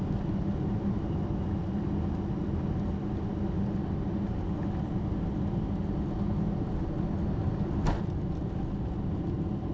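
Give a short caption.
Steady cabin noise inside a Boeing 747-400 as it taxis: a low, even rumble from the engines and the rolling airframe.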